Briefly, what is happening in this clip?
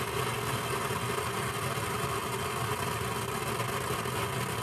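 Satake EVOLUTION MIR optical sorter running steadily while sorting pecan pieces, a constant mechanical hum and hiss with several steady tones in it.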